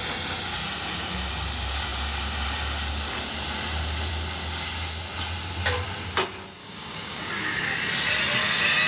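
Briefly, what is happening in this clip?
Gas cutting torch flame hissing steadily against a steel truck axle housing.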